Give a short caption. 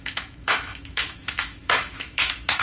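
A sharp click.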